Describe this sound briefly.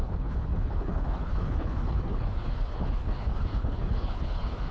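Airflow buffeting an action camera's microphone during a paraglider flight: a loud, steady low rumble of wind noise.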